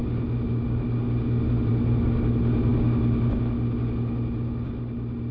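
Motorboat engine running at speed, a steady low drone, with water rushing in the wake; it eases off slightly near the end.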